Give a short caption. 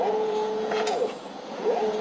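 A small electric motor whirring in a repeating cycle.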